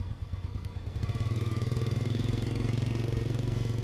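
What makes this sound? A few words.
motorcycle engine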